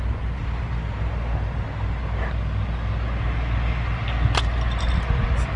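Steady low outdoor rumble with no speech, and a single sharp click about four and a half seconds in.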